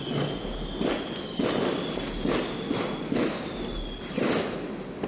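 Fireworks going off: a run of irregular bangs and crackles, the louder ones roughly a second apart, over a continuous rumble of distant bursts. A steady, slightly wavering high whine runs underneath.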